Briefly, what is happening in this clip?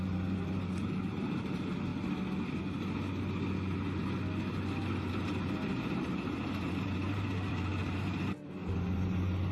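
Kubota DC-70 rice combine harvester's diesel engine running steadily under load while harvesting, a constant low drone with its threshing machinery.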